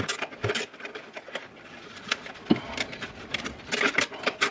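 Heavy-duty 24-inch zip tie being cinched tight, its teeth clicking through the lock in quick, uneven runs of clicks, with a dense run about four seconds in.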